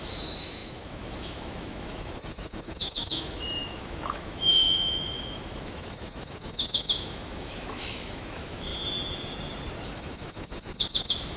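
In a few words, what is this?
bird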